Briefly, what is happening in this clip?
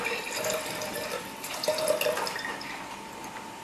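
96% ethyl alcohol poured from a bottle into a glass jar of water.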